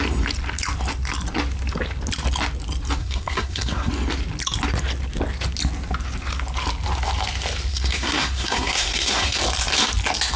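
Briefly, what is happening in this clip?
Close-miked chewing and biting of spicy stir-fried pork and lettuce wraps.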